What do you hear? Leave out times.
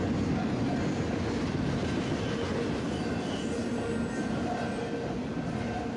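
Double-stack intermodal well cars of a freight train rolling past steadily, a continuous loud rumble and clatter of steel wheels on the rails with a thin wheel squeal running through it.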